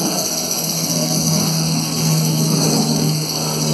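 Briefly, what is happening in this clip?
Distant helicopter droning.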